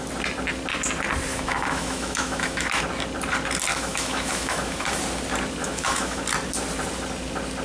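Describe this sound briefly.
Small plastic game pieces clicking and tapping against each other and the tabletop as they are picked up with magnet-tipped wands.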